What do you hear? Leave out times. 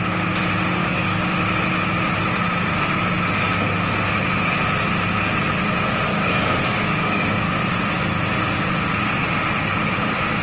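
Heavy diesel engine running steadily at a low, even pitch.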